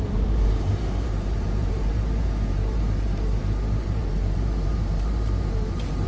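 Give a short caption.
Volvo EW140D wheeled excavator's diesel engine running steadily with its hydraulics working while it digs a cable trench.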